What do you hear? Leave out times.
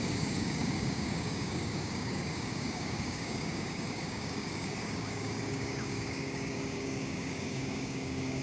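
Steady wash of ocean surf breaking on a sandy beach.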